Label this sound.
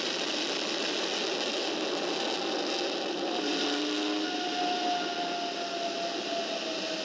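jet engine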